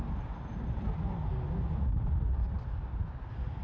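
Low, gusting rumble of wind buffeting the microphone, over the noise of street traffic.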